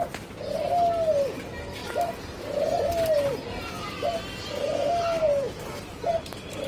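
A caged dove cooing over and over. Each coo is a short note followed by a longer note that rises and then falls, and the pair repeats about every two seconds, four times.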